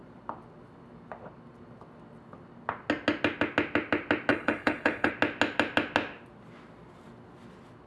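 A rapid, even run of about twenty sharp taps, six or seven a second, for about three seconds: a small swirling utensil knocked against the wooden soap loaf mold, shaking off soap batter. A few faint clicks come before it.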